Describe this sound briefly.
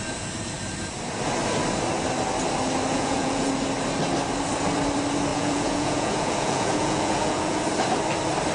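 Blackpool twin-car tram set 675+685 running on its rails, heard from inside the car: a steady electric motor hum over wheel-on-rail noise.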